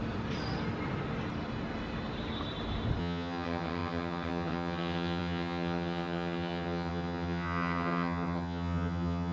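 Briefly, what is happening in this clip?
Boeing 777-300ER's GE90 jet engines rumbling loudly as the airliner rolls out after touchdown.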